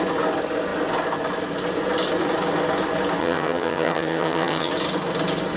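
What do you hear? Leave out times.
An electric power tool running steadily while it cuts into a metal window-handle part, machining it deeper. The sound holds at an even level with a steady motor hum under a rough cutting noise.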